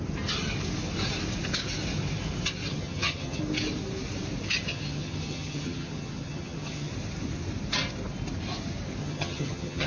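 Eggs sizzling in hot oil in a large wok while a steel spatula stirs them, scraping and knocking against the pan about ten times at irregular intervals, scrambling the eggs for egg fried rice.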